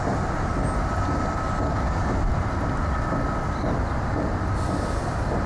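McDonnell Douglas MD-83's two rear-mounted Pratt & Whitney JT8D turbofans running at taxi power: a steady low rumble with a faint thin whine above it.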